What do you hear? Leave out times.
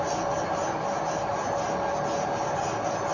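Steel-bristle hand wire brush scrubbed back and forth over a stick-weld bead on steel plate, cleaning slag off the weld.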